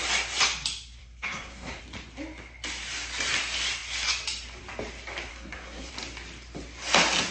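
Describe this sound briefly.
Cardboard furniture box being broken down by hand.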